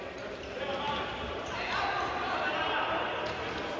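Futsal match in a large sports hall: crowd voices and shouting that swell about halfway through as the attack goes toward goal, with the sharp knock of the ball being struck near the end.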